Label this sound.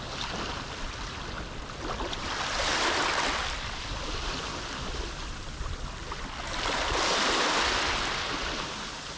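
sea waves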